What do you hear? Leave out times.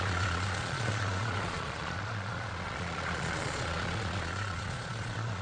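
A vehicle engine running, a steady low hum under a wash of traffic-like noise. It starts suddenly.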